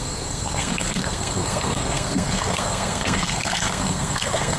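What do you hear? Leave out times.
Shallow muddy water sloshing and splashing as people wade and grope through it by hand, with irregular sharp splashes throughout.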